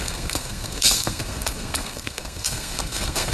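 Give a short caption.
A foam sit pad waved to fan a smouldering ember and birch bark in a campfire pit, giving uneven gusts of air, with a few sharp snaps along the way.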